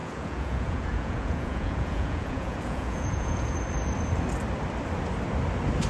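Steady road traffic on a city street: the running and tyre noise of passing cars and buses, with a faint high whine briefly in the middle.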